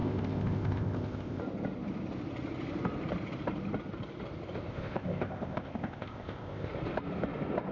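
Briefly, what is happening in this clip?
A diesel locomotive approaching.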